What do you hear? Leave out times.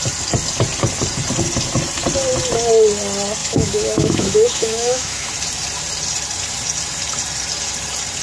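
The pump dispenser of a nearly empty conditioner bottle clicking and knocking in scattered bursts as it is pumped and handled.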